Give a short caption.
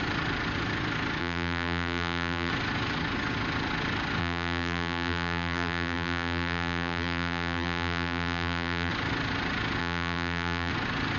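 Diesel farm tractor engines running steadily.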